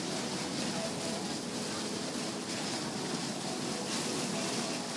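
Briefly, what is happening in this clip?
Matterhorn fairground ride running at full speed: a steady, loud rushing noise as its cars sweep round past the platform.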